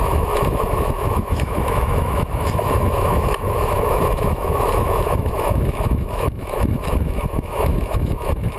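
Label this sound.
wind noise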